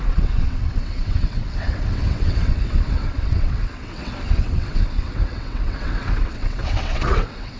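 Wind buffeting an action camera's microphone on a mountain bike riding downhill, over a choppy rumble from the tyres and bike on the trail surface.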